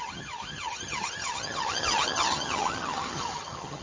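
Police car siren on a fast yelp, its pitch rising and falling about three times a second. It cuts off shortly before the end, leaving the hiss of tyres on a wet road.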